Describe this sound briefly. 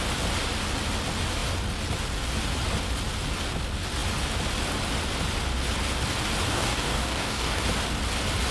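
Heavy downpour drumming on a vehicle's roof and windows, heard from inside as a loud, steady rush of noise.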